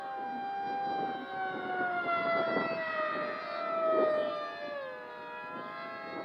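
Several FPV racing wings flying the course together, their electric motors and propellers whining at different pitches that slowly slide up and down as they pass; the strongest whine drops in pitch a little after halfway.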